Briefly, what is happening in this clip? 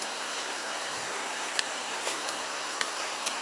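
Steady rushing water of a fast-flowing stream, with scattered sharp clicks and rustles of wet rain gear and tackle being handled close by.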